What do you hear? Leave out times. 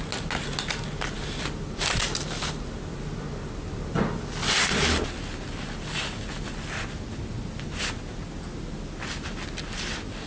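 Rustling and crinkling of a thin, shiny plaid fabric sheet as a cat-teaser wand is pushed about beneath it, in irregular bursts.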